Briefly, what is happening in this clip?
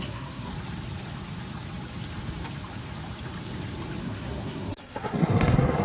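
Heavy thunderstorm downpour.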